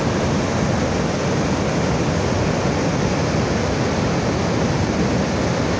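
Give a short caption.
Upper Düden Waterfall pouring steadily into its pool and the fast river below: a constant, even rush of falling water.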